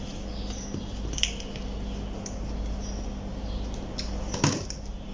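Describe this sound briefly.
A few sharp clicks and small knocks from handling a plastic car remote key case: its halves pressed together and its case screw driven in on a metal workbench. There are four spread-out clicks.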